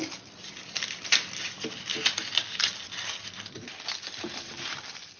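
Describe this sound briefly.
Whole garlic bulbs being broken apart into cloves by hand.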